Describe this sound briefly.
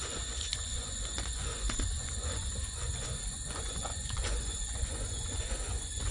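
A steady, high-pitched chorus of insects, with scattered light clicks and a low rumble underneath.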